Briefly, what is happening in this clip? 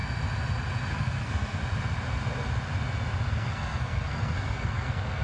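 Jet engines of an easyJet Airbus airliner running at high power as it rolls along the runway: a loud, steady rumble with a thin high whine on top.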